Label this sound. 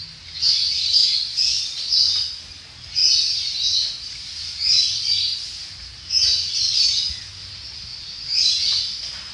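bird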